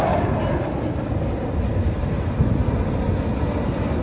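Steady rumble of a formation of jet aircraft flying past at a distance, easing off slightly after the first second.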